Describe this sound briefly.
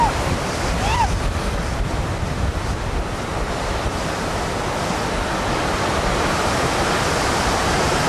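Ocean surf: waves breaking and rushing as a steady roar of noise, with some wind on the microphone.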